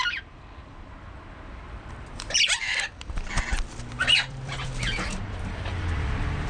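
Pet parrots in an aviary giving a few short, harsh squawks, about two and a half and four seconds in, over camera-handling noise. A low, steady rumble builds through the second half.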